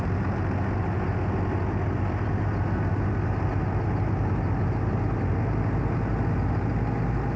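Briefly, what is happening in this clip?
Tractor-powered wheat thresher running steadily as wheat sheaves are fed in: the tractor engine and the thresher make one loud, continuous mechanical din.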